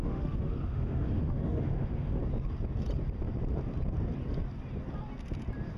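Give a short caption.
Wind buffeting the microphone in a heavy, steady low rumble, with faint voices of people close by.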